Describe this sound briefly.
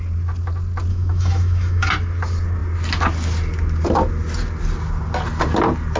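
Hammer driving nails into wooden planks.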